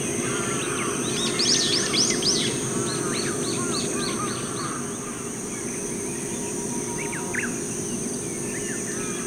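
Several birds singing and calling at dawn: a burst of quick sweeping notes about one and a half seconds in, then a run of evenly repeated notes, with scattered chirps later. Under them runs a steady high insect drone.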